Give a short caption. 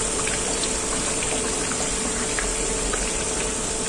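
Sabudana vadas deep-frying in a pan of hot oil.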